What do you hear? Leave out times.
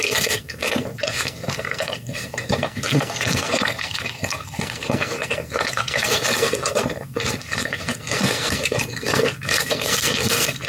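A dog eating wet food out of a plastic tub: rapid wet licking, lapping and smacking, heard as many quick clicks throughout.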